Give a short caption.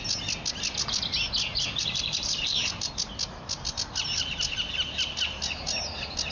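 Small birds chirping and singing in quick high trills.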